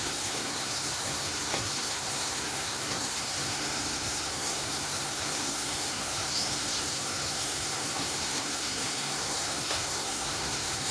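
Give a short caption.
Tap water running steadily into a sink, an even, unbroken rush, left on to raise the room's humidity.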